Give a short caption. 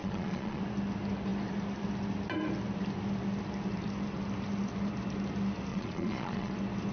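Chopped chilli and garlic sizzling gently in oil in a frying pan, with a steady low hum underneath.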